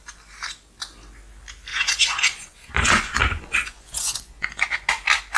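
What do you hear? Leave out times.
Foam-board 3D puzzle pieces being handled and pressed together into their slots.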